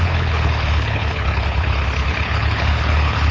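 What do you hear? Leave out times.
Tractor diesel engine working under heavy load, hauling a full trolley of grain out across soft, wet field ground and up a rise.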